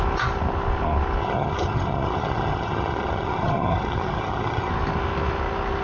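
A boat engine running steadily, with wind and sea noise, and a single sharp click about half a second in.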